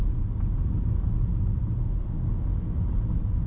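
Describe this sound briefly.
Car driving at a steady speed on the road: an even, low rumble of engine and tyre noise.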